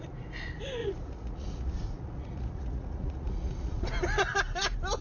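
Steady low road and engine rumble heard inside a moving car's cabin. About four seconds in, people laugh: a run of quick, high, rising-and-falling bursts lasting about a second.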